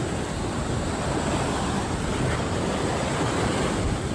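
Small waves washing up onto a sandy beach: a steady, even wash of surf.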